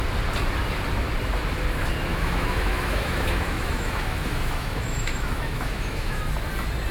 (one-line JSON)
{"title": "Zhuwei, New Taipei City - walking in the Street", "date": "2013-10-26 19:20:00", "description": "Traffic Noise, Garbage truck arrived at the sound, People walking in the street, Various businesses voices, Binaural recordings, Sony PCM D50 + Soundman OKM II", "latitude": "25.14", "longitude": "121.46", "altitude": "17", "timezone": "Asia/Taipei"}